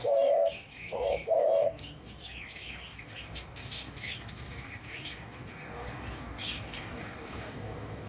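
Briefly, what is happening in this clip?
Spotted dove cooing.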